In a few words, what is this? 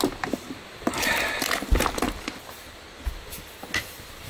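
dishes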